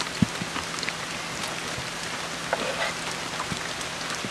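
Light rain falling steadily: a faint, even hiss with a few scattered light ticks.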